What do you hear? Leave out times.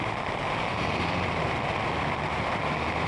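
Heavy rain and motor vehicles driving through a flooded street, water washing around their wheels.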